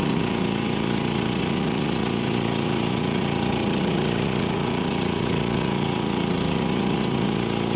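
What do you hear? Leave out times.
Small fishing boat's engine running steadily at an even speed, a constant drone that does not change.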